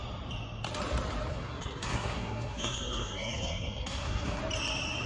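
Badminton play on an indoor court: a few sharp racket strikes on the shuttlecock and brief squeaks of court shoes on the floor, over a steady low hum.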